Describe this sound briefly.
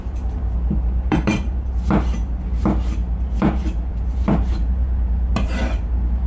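Cleaver chopping tomatoes on a plastic cutting board.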